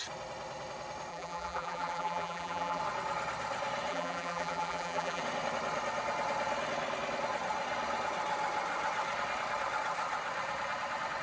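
Wood lathe spinning a red cedar vase blank while a hollowing tool cuts inside it: a steady, rough scraping drone that gets louder about one and a half seconds in, as the tool bites in, and then holds.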